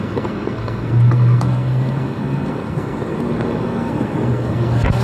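Fog light snapping into its clip in a Ford Mustang front bumper: one sharp click near the end, with a few faint taps before it. A low engine hum comes and goes underneath.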